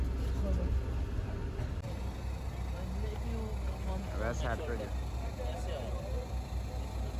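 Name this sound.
bus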